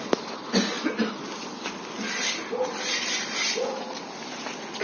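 A dog sniffing and snuffling at a very young kitten in short noisy bursts, with a few brief faint mews from the kitten near the middle.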